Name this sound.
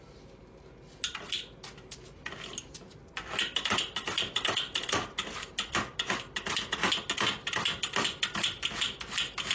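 dog licking ice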